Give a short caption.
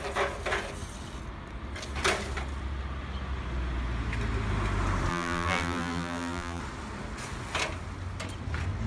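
Parked bicycles being moved by hand: scattered sharp clanks and clicks from frames and kickstands.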